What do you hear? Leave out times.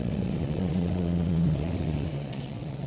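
Racing motorcycle engine running at low revs as the bike rolls through the pit lane.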